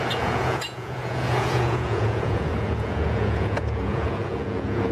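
Steady road traffic noise: vehicle engines and tyres running with a low hum, dipping briefly about a second in.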